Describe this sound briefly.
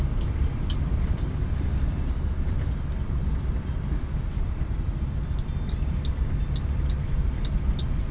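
Steady low drone of a truck's engine heard from inside the cab, with faint, irregular light ticks scattered over it.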